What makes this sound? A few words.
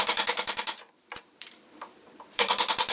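chisel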